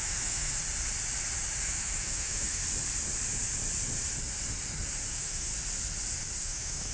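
Airbrush spraying acrylic paint: a steady hiss of air that cuts off sharply near the end.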